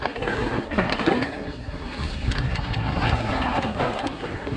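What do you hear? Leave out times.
Mountain bike descending a rough dirt and rock trail at speed: tyres rumbling over loose ground, the bike rattling and clattering over bumps, with wind buffeting the microphone.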